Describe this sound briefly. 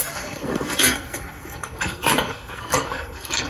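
A horse crunching a whole raw carrot, irregular sharp crunches as it bites and chews.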